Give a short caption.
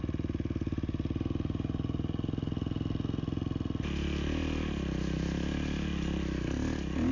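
KTM 250 SX-F dirt bike's single-cylinder four-stroke engine running under load while being ridden off-road, heard close up from the bike. The revs rise and fall continually with the throttle.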